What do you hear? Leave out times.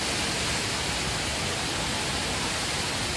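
Steady rushing of the Rain Vortex, a giant indoor waterfall, heard as an even wash of noise.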